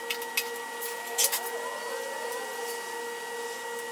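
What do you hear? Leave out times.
Scattered light clicks and taps of parts and tools being handled on top of a Lotus Elise's 2ZZ-GE engine, around the cam cover and coil packs, over a steady high-pitched hum.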